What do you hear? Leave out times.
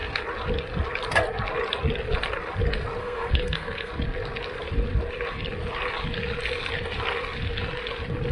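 Gravel bike rolling along a hard-pack gravel road, heard from a handlebar-mounted camera: tyres crunching over the gravel with irregular knocks and rattles from the bumps, wind on the microphone, and a faint steady hum underneath.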